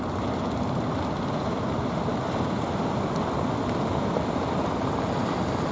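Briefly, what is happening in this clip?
Steady rushing noise of wind and surf on the open sea, even throughout without breaks.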